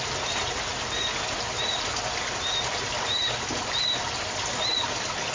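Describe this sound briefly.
Aquaponics water pouring steadily from a PVC return pipe into a grow bed of lava rock.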